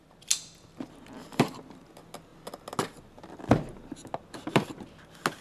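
Keyboard boxes being handled on a desk: a scattering of separate taps and knocks, about half a dozen.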